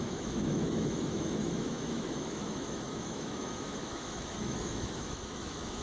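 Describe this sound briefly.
Building thunderstorm: a low rumble of thunder and gusting wind that swells and fades in waves.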